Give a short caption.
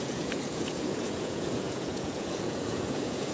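Whitewater rapids of a fast mountain river rushing over boulders: a steady, unbroken rush of water, with a few faint clicks.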